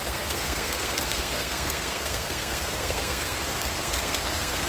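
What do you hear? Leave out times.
Steady rain falling on palm fronds and garden foliage, an even hiss with the patter of drops.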